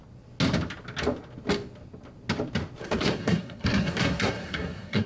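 Clear plastic crisper drawers of a Samsung refrigerator being set in and slid into place: a run of light plastic knocks, clicks and scrapes that starts about half a second in and stops near the end.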